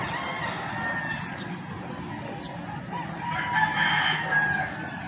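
A rooster crowing outdoors, with its crow loudest about three and a half to four and a half seconds in. A single sharp tap sounds just after the start.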